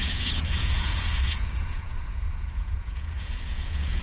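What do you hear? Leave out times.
Wind rushing over the camera microphone while flying under a speedflying miniwing.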